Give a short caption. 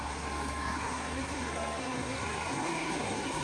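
Iveco side-loader garbage truck's diesel engine running.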